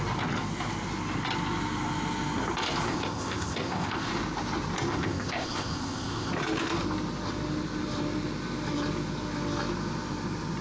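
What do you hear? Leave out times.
JCB 3DX backhoe loader's diesel engine running steadily under load while the backhoe digs, with irregular clanks and knocks as the bucket and boom linkage work through the soil, loudest a few times in clusters.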